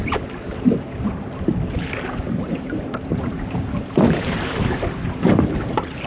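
Knocks and handling noises aboard a small fishing boat over a steady wash of water and wind on the microphone, with one sharp loud thump about two-thirds of the way through and a smaller one soon after.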